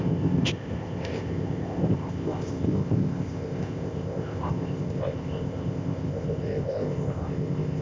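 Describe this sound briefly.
People talking at a distance over a steady low hum.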